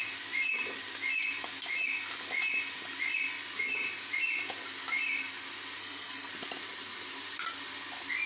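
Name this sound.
chirping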